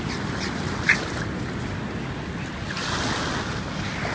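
Small waves washing onto a sandy shore, with wind buffeting the microphone. About a second in there is one short, high squeak.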